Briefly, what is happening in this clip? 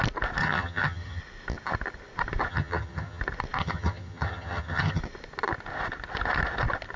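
Skis scraping and chattering over groomed snow during a downhill run, with a busy stream of irregular clicks and sharp knocks.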